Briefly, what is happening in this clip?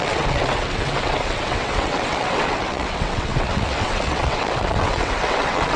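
Heavy rain pouring onto a wet street, with wind gusts buffeting the microphone.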